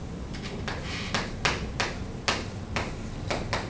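Chalk tapping and scraping on a chalkboard while writing letters: an irregular run of about ten sharp taps, starting about a second in.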